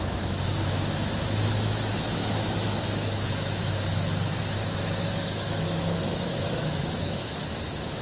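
A motor runs with a steady low hum that fades about six and a half seconds in, over a steady even hiss.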